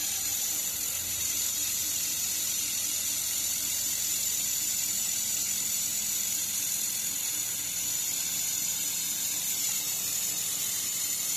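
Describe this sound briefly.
Handheld laser welder laying a continuous weld along a sheet-metal seam.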